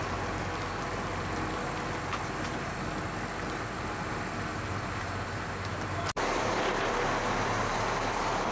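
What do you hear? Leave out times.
Farm tractor's diesel engine running steadily under load as it tows a loaded multi-axle boat trailer.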